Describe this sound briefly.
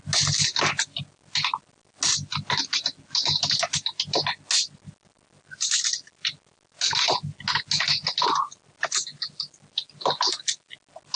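Computer keyboard typing in quick runs of keystrokes separated by short pauses.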